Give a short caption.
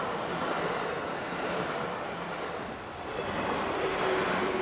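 Level-crossing warning bells ringing steadily while electric commuter trains run past, with wheels clattering over the rails.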